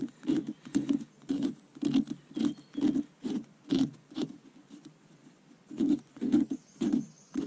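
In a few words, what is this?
knife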